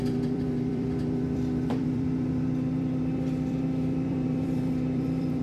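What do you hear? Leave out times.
Bus engine heard from inside the cabin.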